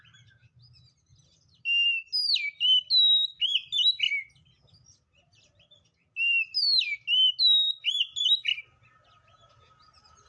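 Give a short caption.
Oriental magpie-robin (kacer) singing in bursts of rapid, varied whistled phrases with sharp up-and-down glides, about six bursts separated by short pauses.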